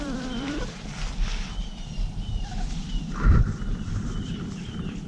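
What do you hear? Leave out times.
Standard Schnauzer puppy whining.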